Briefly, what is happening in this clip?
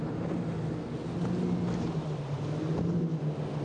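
Outboard engines of powerboats running hard through choppy water: a steady engine drone that wavers a little in pitch, over the wash of spray and wind on the microphone.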